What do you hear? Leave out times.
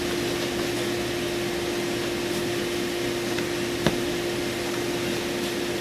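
DeWalt compact router running as it cuts along the edge of a reclaimed white pine board, its whine wavering and dipping as the bit bites into the wood.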